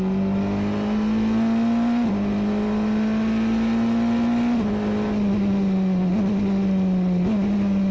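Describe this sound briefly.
Engine of a single-seater formula racing car heard from the cockpit, running hard at steady loudness. Its pitch sinks and climbs as the car brakes and accelerates, with small sudden jumps at the gear changes.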